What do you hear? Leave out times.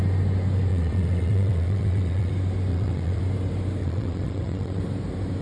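Cessna 208 Caravan's single PT6A turboprop engine and propeller droning steadily in cruise, heard inside the cockpit as a loud, even noise over a strong low hum.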